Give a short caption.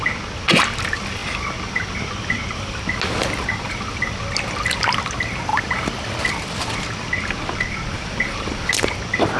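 Water dripping and pouring.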